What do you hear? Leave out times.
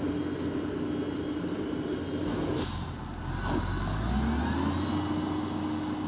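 Steady engine-like drone of a running vehicle.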